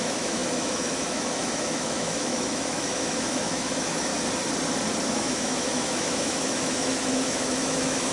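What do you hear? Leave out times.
Spiral vacuum-cleaner hose extrusion line running.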